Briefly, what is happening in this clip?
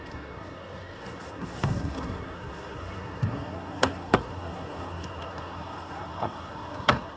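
Scattered sharp knocks of wooden planks being set down and struck with a hammer on a timber frame, some coming in quick pairs. Steady road traffic runs underneath.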